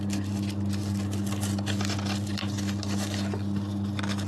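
Hands handling and folding a cut card-stock pop-up card insert: light paper rustles and small taps, with one sharper click about two and a half seconds in, over a steady low hum.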